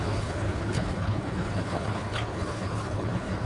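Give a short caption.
Alfa Romeo 147's 2.0 Twin Spark 16V four-cylinder engine heard from inside the cabin while driving.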